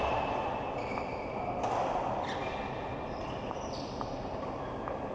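Doubles game on an indoor court: a few sharp hits and short high squeaks, likely shoes on the court floor, over the steady din of a large hall.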